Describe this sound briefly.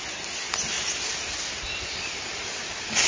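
Small birds singing repeated short phrases.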